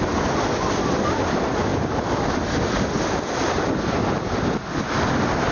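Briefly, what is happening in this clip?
Rough storm sea surging and churning against a sea wall in a steady, unbroken rush of surf, with strong wind buffeting the microphone.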